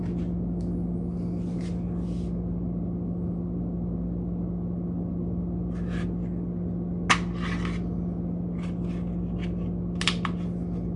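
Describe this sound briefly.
Hard plastic pistol case and HK P8A1 pistol being handled: scattered sharp clicks and light rustling.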